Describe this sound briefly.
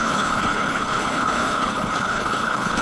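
Jawa 250/353's single-cylinder two-stroke engine running, heard from the rider's helmet. Its revs rise and fall several times.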